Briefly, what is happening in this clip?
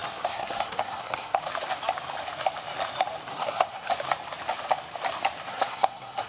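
Horses' hooves clip-clopping on a paved road as horse-drawn carriages pass.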